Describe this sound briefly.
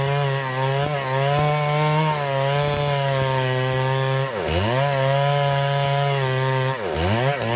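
Stihl MS 382 two-stroke chainsaw ripping lengthwise through a timber beam at high revs. Several times its engine speed drops sharply and climbs straight back up.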